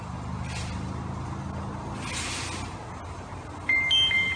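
A steady low hum of a running engine or motor, with a short pair of high steady tones near the end.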